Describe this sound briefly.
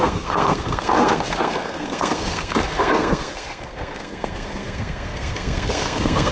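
Specialized Turbo Levo e-mountain bike descending a loose, rocky dirt trail: tyres crunching over gravel and stones and the bike rattling over bumps, with wind rushing over the camera microphone.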